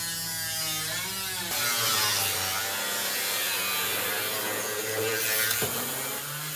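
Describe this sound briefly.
Angle grinder cutting through the sheet-steel body of a car. It runs with a wavering whine.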